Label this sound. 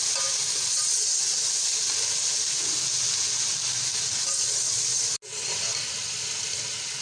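frying sizzle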